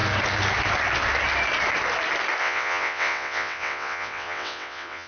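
Audience applauding, a dense patter of many hands that fades away steadily to silence.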